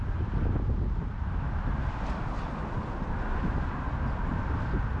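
Wind buffeting the microphone, an uneven low rumble over a steady rushing hiss.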